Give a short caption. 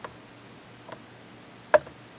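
Rotary control lever of a modified TOMIX N-DU202-CL model-railway power unit clicking through its notch positions as it is turned: a string of about ten irregular sharp clicks.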